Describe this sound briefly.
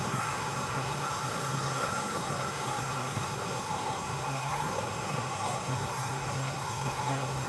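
KitchenAid Artisan 5KSM175 stand mixer running steadily, its motor giving a constant hum with a high whine, as the flat beater turns through thick carrot cake batter in the steel bowl.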